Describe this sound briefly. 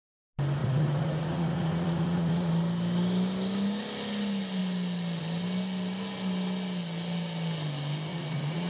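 Super farm pulling tractor's turbocharged diesel engine running flat out under load as it pulls a weight-transfer sled.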